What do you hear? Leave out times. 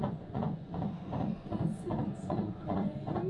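Fetal heartbeat picked up by an ultrasound machine's Doppler and played through its speaker.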